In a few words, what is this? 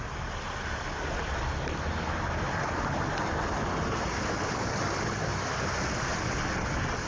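rain and traffic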